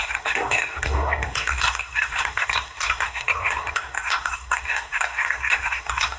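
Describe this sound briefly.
Metal spoon beating a thick sauce in a glass bowl, clinking and scraping rapidly against the glass, with a few short pauses.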